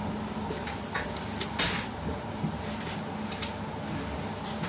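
A few scattered metallic clicks and knocks as hands work the fittings on a rotary diesel injection pump on a test bench, the loudest a sharp knock about two seconds in, over a faint steady background hum.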